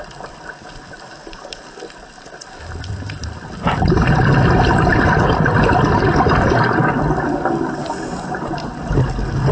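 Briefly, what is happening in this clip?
Underwater water noise around a diver's camera, rising into two long stretches of rushing water, each ending with a brief higher hiss.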